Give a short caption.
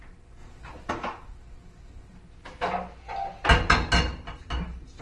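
Small cast-iron frying pan knocking and scraping on a gas stove's metal grate as it is lifted off the burner and set back, with scattered clicks.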